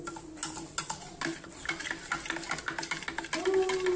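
Metal spoon stirring milk in a glass tumbler, clinking against the glass in quick, irregular ticks that come faster in the second half.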